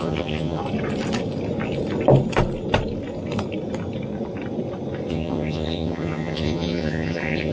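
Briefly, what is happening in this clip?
Bacon sizzling and popping in a frying pan, a steady crackle with scattered spits and pops.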